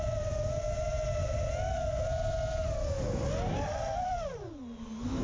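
Demon RC Aura FPV quadcopter's brushless motors and propellers whining steadily in fast flight, with wind rushing over the onboard camera. About four seconds in, the whine falls steeply as the throttle is eased off, then climbs back sharply about a second later as it is opened up again.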